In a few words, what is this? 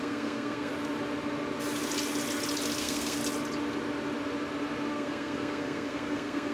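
water tap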